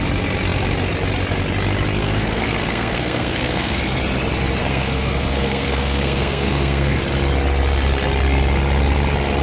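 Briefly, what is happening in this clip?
Diesel tractor engines running steadily as two tractors hitched back to back pull against each other in a tochan tug-of-war, with crowd voices over them.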